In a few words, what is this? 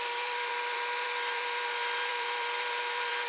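lathe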